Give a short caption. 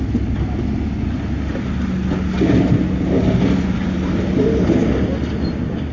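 Heavy diesel earthmoving machinery running, a steady engine drone with scattered clanks and knocks of metal and rock.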